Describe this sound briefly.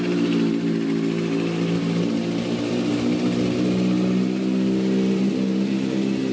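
2009 Kawasaki Ninja ZX-6R's inline-four engine running through a Competition Werkes aftermarket exhaust.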